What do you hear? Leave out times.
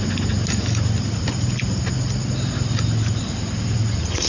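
Occasional faint clinks of a metal spoon against a ceramic soup bowl, a few single clicks spread out, over a steady low hum.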